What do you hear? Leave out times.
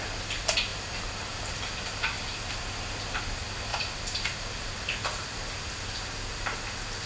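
Hot oil crackling and popping in a saucepan as battered whiting fillets deep-fry, in sparse irregular clicks over a steady low hum.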